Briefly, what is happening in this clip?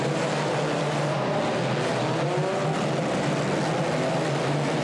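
Engines of many compact demolition-derby cars revving hard together inside an arena. Their pitches rise and fall over one another in a loud, unbroken din.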